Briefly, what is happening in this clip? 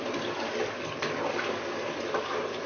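Stew frying and bubbling in a steel pot on the stove with a steady sizzle, while a metal spoon now and then clicks and scrapes against the pot as it is stirred.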